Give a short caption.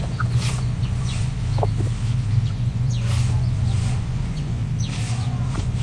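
A hand mixing flour and water into dough in a plastic bowl: soft, irregular squelching and scraping, over a steady low hum.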